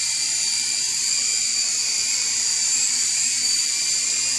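Small toy RC helicopter in flight, its electric motors and rotors giving a steady, high-pitched whine over a low hum.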